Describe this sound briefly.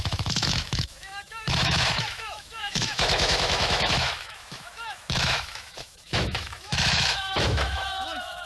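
Automatic rifle fire during shooting training.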